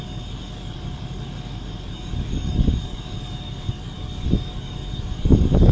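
Dump truck's engine running steadily with a faint steady whine, and wind buffeting the microphone in irregular gusts from about two seconds in, loudest about five and a half seconds in.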